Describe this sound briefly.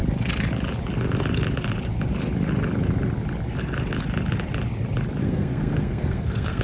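Steady, close cat purring while a young tabby cat suckles at an adult cat. Faint quick wet clicks of suckling run through the purr.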